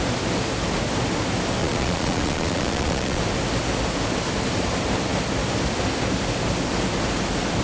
Soundscapes > Nature
First plunge pool at the Loup of Fintry, very strong and wide waterfall. Recorded in ORTF using Line Audio CM4's.
falls, field-recording, nature, river, stream, water, waterfall, waterfalls